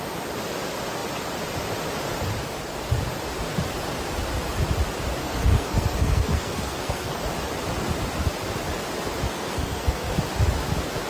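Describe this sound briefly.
Steady rush of a mountain river, the Río Cares, flowing over rocks below a wooden footbridge.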